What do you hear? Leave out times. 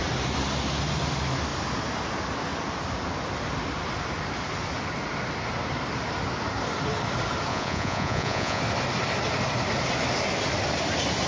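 Steady noise of passing street traffic.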